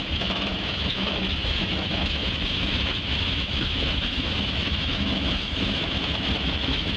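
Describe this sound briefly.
Freight train of tank wagons rolling slowly past close by: a steady noise of wheels on rail with a hissing high edge, and a couple of low thumps.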